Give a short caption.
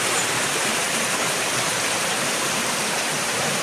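Steady rushing of running water, an even hiss that keeps the same level throughout.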